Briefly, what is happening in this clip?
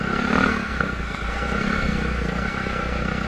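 Dirt bike engine running at low revs.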